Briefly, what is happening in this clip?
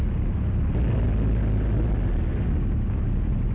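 Motorcycles riding in street traffic, heard from a camera on a moving bike: a steady, loud low rumble of engines mixed with wind buffeting the microphone.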